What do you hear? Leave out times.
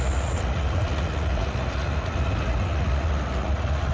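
A vehicle running steadily: a low rumble with a faint whine that slowly drifts down in pitch.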